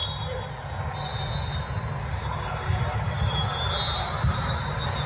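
Indoor volleyball rally in a large echoing hall: a few thumps of the ball being hit and short high squeaks of sneakers on the court flooring, over a steady hum of crowd chatter.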